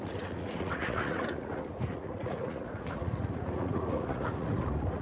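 Motorcycle engine running steadily on a ride, with wind on the microphone and a few small clicks and rattles.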